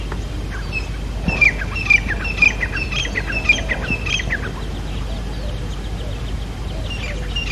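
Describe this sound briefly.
Grey francolin giving loud territorial calls: two bouts of rapid, repeated high notes, each note falling in pitch.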